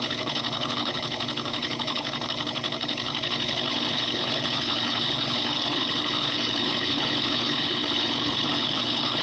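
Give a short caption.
Sherline mini mill running steadily, its carbide 30-degree angle cutter milling the side of a ground A2 tool-steel gage block, a steady motor whine over cutting noise.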